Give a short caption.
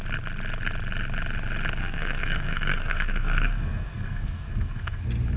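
A car driving along a city street, heard through a camera mounted outside the car: a steady low rumble of road and wind noise on the microphone.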